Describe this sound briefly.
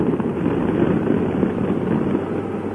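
Wind rush and engine noise of a Honda touring motorcycle riding at road speed, picked up by a helmet microphone as a steady low rumble.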